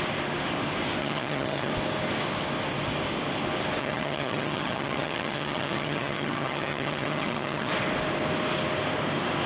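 Airbus A319-111's CFM56 turbofan engines at takeoff thrust as the jet rolls, lifts off and climbs: a steady rush of jet noise with a constant humming tone.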